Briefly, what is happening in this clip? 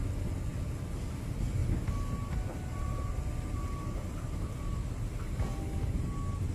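Steady low rumble aboard a slowly moving ship.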